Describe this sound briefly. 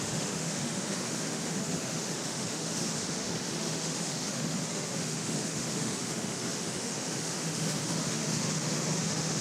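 Boat hull breaking through river ice and shoving broken ice slabs aside: a steady, dense rushing noise of ice and water.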